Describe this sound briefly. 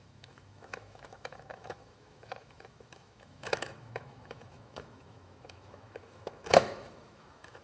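Scattered light clicks and taps of hands handling wire and the small screw terminals of switch fittings on a wooden wiring board.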